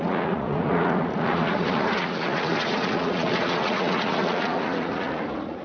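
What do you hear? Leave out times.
Folland Gnat T.1 jet trainer making a close, low pass, its Bristol Siddeley Orpheus turbojet a loud rushing noise.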